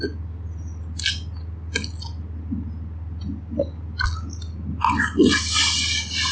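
Close-miked mouth sounds of chewing a spoonful of fried rice, with soft wet clicks and crunches. About four and a half seconds in comes a louder, drawn-out hissing mouth sound through pursed lips that lasts nearly two seconds.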